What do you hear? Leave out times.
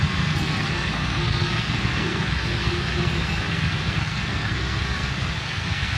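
Steady low rumble of motor-vehicle engines, with a constant hiss of street noise.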